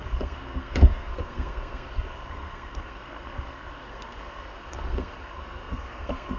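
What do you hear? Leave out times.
Scattered computer mouse clicks and low desk thumps over a steady electrical hum and hiss.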